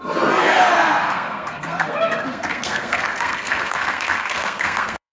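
Theatre audience laughing and calling out, then breaking into applause about one and a half seconds in, with many hands clapping over the voices; the sound cuts off suddenly near the end.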